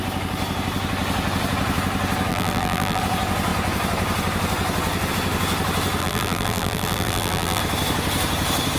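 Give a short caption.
Vertical band sawmill running steadily with a low machine hum.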